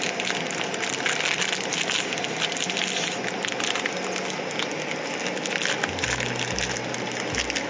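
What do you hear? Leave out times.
Food sizzling in hot fat in a pan, a steady dense crackle of spattering grease.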